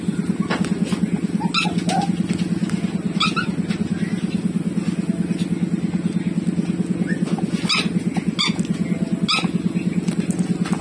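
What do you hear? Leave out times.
Puppies whimpering in a run of short, high cries that slide down in pitch.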